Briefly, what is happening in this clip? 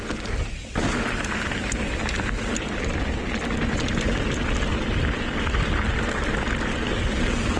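Wind rushing over the microphone of a camera carried on a fast downhill ride: a steady loud noisy roar with a deep rumble underneath.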